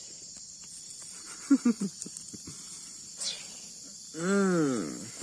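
Leopard cat kitten mewing: three short mews about two seconds in, then one loud, long mew that rises and falls in pitch near the end. A steady high chirring of crickets runs underneath.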